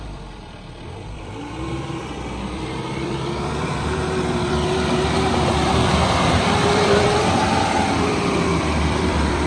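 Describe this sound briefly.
Mahindra Bolero 4x4 pickup's diesel engine working under load as the truck crawls through deep mud ruts, its revs rising and falling.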